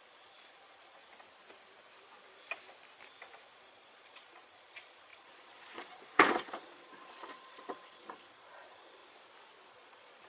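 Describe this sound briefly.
Steady high-pitched chorus of insects, with a few sharp clicks or knocks.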